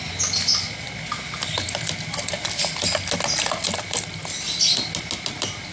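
Hot cooking oil crackling and popping in the cups of a cast-iron ball-mould pan as it heats. The pops are irregular and sharp and come thickly from about one and a half seconds in, over a steady low hum.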